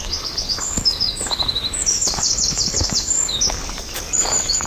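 A small songbird singing: fast high trills and quick runs of falling notes, one phrase after another, with a few soft knocks underneath.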